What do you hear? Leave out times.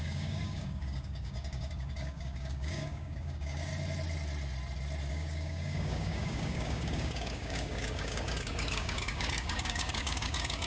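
Hot rod and muscle car engines idling loudly.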